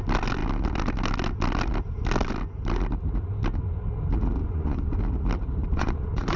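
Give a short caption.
Wind rushing over a handlebar-mounted camera's microphone on a road bike descending at speed: a loud, steady low rumble with tyre noise on the asphalt, broken by frequent short knocks and crackles.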